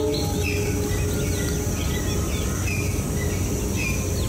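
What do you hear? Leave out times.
Birds calling at dawn over a low steady background hum.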